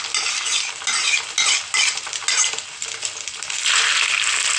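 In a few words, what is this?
frying eggs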